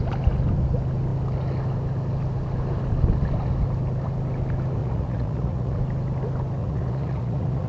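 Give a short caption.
A steady low motor-like hum.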